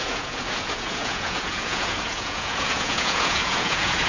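Plastic shopping trolley's wheels rolling over paving slabs, a steady rolling rattle that grows a little louder toward the end.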